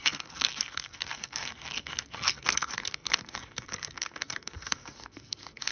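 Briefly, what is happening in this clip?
A Pokémon booster pack's foil wrapper being torn open and crinkled by hand.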